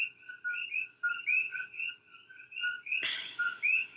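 A chorus of coqui frogs calling: repeated two-note 'co-qui' calls, a lower note followed by a higher upward chirp, overlapping several times a second. A single soft knock about three seconds in.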